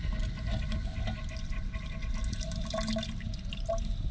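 Water running from a garden tap into a welded steel exhaust pipe section during a water leak test, with water leaking out through the welds.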